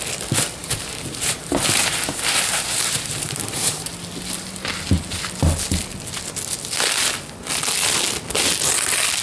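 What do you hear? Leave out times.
Plastic cling wrap (Saran Wrap) crinkling and rustling as it is pulled from its box, folded around a block of pie dough, and peeled open again.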